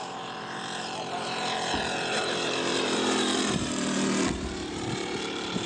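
Moki 150 cc five-cylinder radial engine of a large radio-controlled TBM Avenger model in a flypast. It grows louder as the plane approaches, drops in pitch as it passes about three and a half seconds in, and then fades as the plane banks away.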